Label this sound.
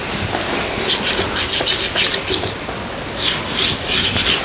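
dog fur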